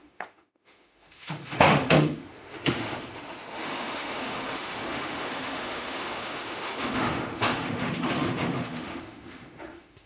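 Aluminium SmartBoxx sliding cargo drawer rolling along its track in a pickup bed. A few knocks about one and a half seconds in, then a steady rolling noise for about four seconds, then rougher, uneven rolling.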